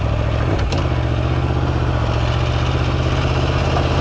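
Motorcycle engine running steadily at low revs while riding. Its pitch steps up slightly a little under a second in, with a short click at that moment.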